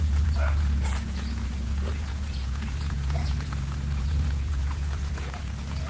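An animal's short cry, dipping in pitch, heard twice, at the start and near the end, over a steady low rumble with faint scattered ticks.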